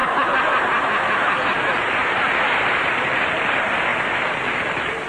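Studio audience laughing and applauding after a joke, a steady dense wash that fades away about five seconds in.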